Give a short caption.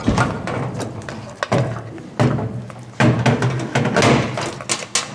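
Screwdriver clicking and scraping against a screw in a metal avionics part, with irregular knocks and clatters of small metal parts handled on a steel workbench.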